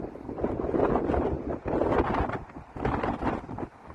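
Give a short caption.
Wind buffeting a phone microphone held out of a moving car, in irregular gusts over the car's road noise.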